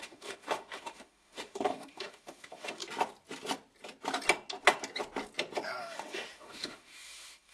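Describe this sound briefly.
A new rear strut being shoved and wiggled up into its mounting hole in the car body.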